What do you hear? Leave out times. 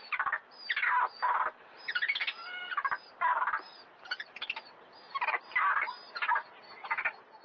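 A young macaque giving short, sharp distress calls over and over while a snake is coiled around its body.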